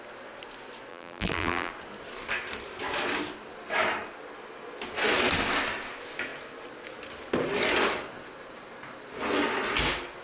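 Wooden bathroom vanity drawers and cabinet doors being slid open and pushed shut. It comes as a series of about six sliding rubs and knocks, the sharpest knocks about one and a half seconds in and about seven and a half seconds in.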